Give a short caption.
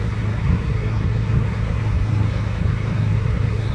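Steady road-traffic rumble.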